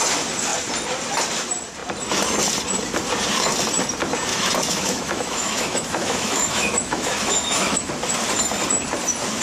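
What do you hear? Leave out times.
Water-powered sash sawmill running: its wooden gearing and saw mechanism clatter and knock steadily.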